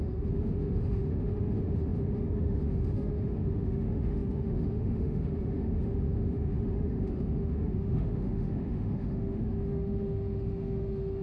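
Cabin noise of an Airbus A320 rolling along the runway after touchdown: a loud, steady rumble from the engines and wheels with a constant whine over it, which wavers slightly near the end.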